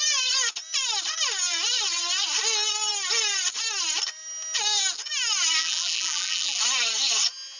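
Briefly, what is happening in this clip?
Small cordless rotary tool grinding through a ceramic candlestick to widen a hole. Its whine rises and falls as the bit bites.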